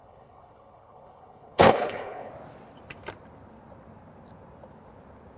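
A single sharp shot from an AirForce Texan .257 precharged pneumatic air rifle, fed from an external air bottle, about one and a half seconds in, its report echoing away over about a second. A couple of faint clicks follow about a second later.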